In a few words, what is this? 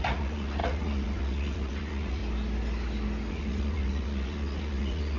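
room hum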